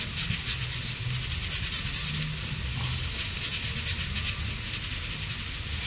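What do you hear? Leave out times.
Charcoal pencil scratching faintly across paper in spells of short shading strokes, with pauses between.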